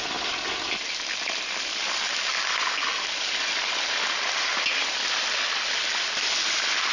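Large bone-in pieces of lamb frying in hot rendered tail fat in a cast-iron kazan: a steady sizzle that grows louder about two thirds of the way in. A few sharp clicks come as a metal skimmer turns the meat against the pot.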